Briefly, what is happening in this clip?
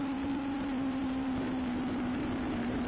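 Motorcycle engine running at a steady cruising speed under loud wind rush.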